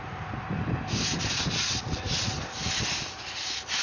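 A gloved hand brushing and wiping snow off a granite headstone, a quick series of rough swishing strokes starting about a second in.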